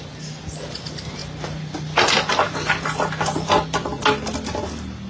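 A quick, irregular run of sharp clicks and taps lasting about two seconds, over a faint steady low hum.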